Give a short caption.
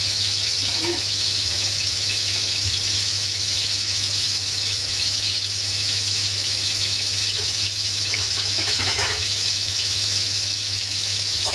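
Breaded pork chops sizzling steadily in hot oil in a frying pan, with a few faint pops over an even hiss.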